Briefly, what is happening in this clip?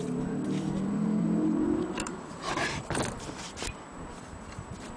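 Antique Willcox & Gibbs sewing machine stitching into a piece of leather, its needle mechanism making a run of light, rhythmic clicks.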